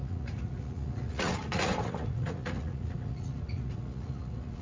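Two brief knocks about half a second apart, a little over a second in, followed by a few faint ticks, over a steady low hum.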